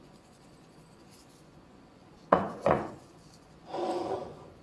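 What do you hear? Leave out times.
Glass jars being handled and set down on a stone countertop.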